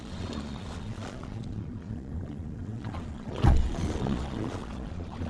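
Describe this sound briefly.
Steady low rumble of a small boat drifting on open water, with wind on the microphone.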